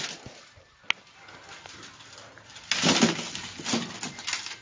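Plastic K'nex rods and connectors being smashed apart: a sudden crash at the start, one sharp click about a second in, then rattling and rustling of loose pieces from about three seconds on.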